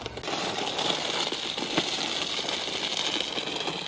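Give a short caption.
Wide-bladed snow shovel scraping and pushing snow across paving stones in long continuous scrapes with brief breaks.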